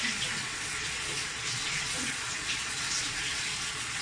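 Kitchen tap running steadily into the sink while someone washes sticky dough and flour off their hands.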